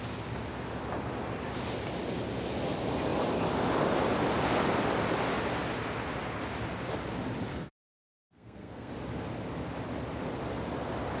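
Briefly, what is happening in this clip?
Ocean surf breaking and washing up a beach, with wind buffeting the microphone.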